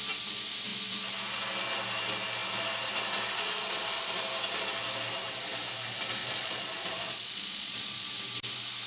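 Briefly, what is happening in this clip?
Homemade belt sander driven by a 1 hp bench grinder motor, running free with no work on the belt: a steady hiss from the 36-grit belt over a low motor hum.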